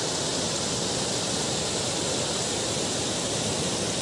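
Muddy floodwater rushing and churning in rapids down a newly cut channel through beach sand: a steady, even rush of water.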